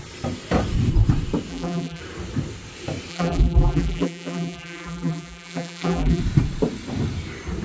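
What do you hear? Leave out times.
Automatic KN95 mask production line running: pneumatic cylinders and grippers clacking and knocking in quick irregular succession, with bursts of compressed-air hiss.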